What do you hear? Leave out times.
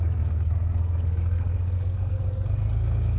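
1944 Willys Jeep's four-cylinder Go Devil engine running steadily as the jeep crawls up a rocky dirt trail.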